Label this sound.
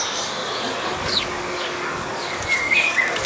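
ambience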